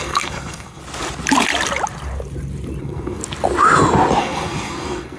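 Water splashing and sloshing beside a kayak as a caught bass is let go into the water: a few short splashes, the largest about four seconds in.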